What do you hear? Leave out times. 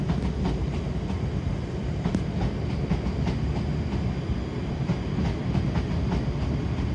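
Two coupled Class 350 Siemens Desiro electric multiple units pulling out of the station, a steady rumble of wheels on rail as the carriages roll past.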